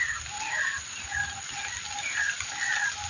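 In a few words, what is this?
waterhen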